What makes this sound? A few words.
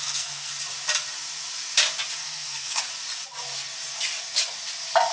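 ceramic tile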